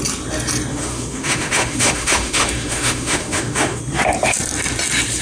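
A knife being worked through a soft apple crumble cake, with faint, irregular scraping and crumbling from the streusel topping.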